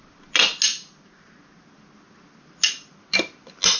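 Plastic toy ice cream scoop and toy ice cream balls clicking against each other and the toy cone as they are stacked: five short, sharp clicks, a pair a little over half a second in and three more near the end.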